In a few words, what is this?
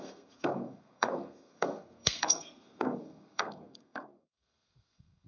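percussive strikes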